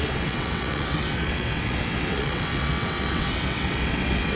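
CNC rotary tattoo machine with a 3.5 mm stroke, buzzing steadily and faintly as its cartridge needle runs into skin, laying line work.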